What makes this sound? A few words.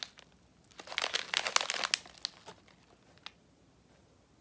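plastic bag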